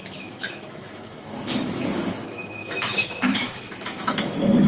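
People eating at a table: small clicks and clinks of a spoon on steel plates, with chewing and mouth sounds, and a brief low murmur near the end.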